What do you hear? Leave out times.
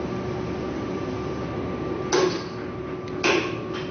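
Steady machinery hum.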